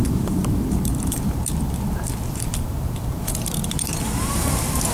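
Metal climbing hardware (carabiners and a rope descender) clinking and jingling as the climbing rope is handled, a scatter of sharp clicks most frequent mid-way, over a steady low rumble.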